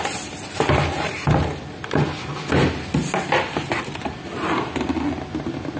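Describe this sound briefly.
Cardboard knife-set box and its card packaging being handled and opened.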